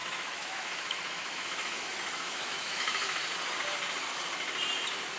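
Steady street traffic noise with passing vehicles, with a couple of brief, sharp, higher-pitched sounds near the end.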